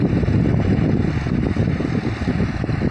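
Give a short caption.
John Deere 5405 tractor's diesel engine running steadily as the tractor pulls an implement across the field toward the listener.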